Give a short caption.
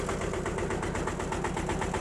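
Small vintage diesel tractor engine running under way with a fast, even knocking beat.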